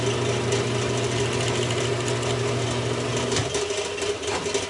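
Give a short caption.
Bandsaw running and cutting through a stack of three wooden spoon blanks, a steady motor hum under the blade's cutting noise, with whining tones that shift in pitch as the cut follows the curve.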